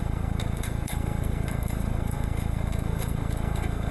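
Small screwdriver working the screws out of a Chromebook's heatsink: faint scattered clicks of metal on metal, one sharper click about a second in, over a steady low hum.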